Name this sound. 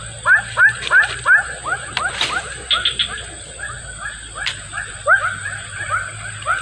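animal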